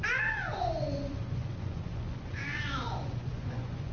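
A toddler's voice giving two meow-like calls in imitation of a cat, one about a quarter-second in and a shorter one near three seconds, each rising then falling in pitch.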